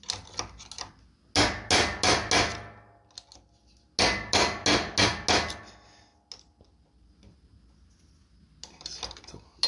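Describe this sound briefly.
Hand hammer striking metal in about six bursts of three to six quick blows with short pauses between, typical of peening over a small rivet on a VW Fusca quarter-window latch.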